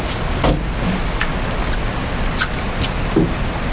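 Steady rumble of wind on the microphone and river current moving past the boat, with two short knocks, one under a second in and one near the end.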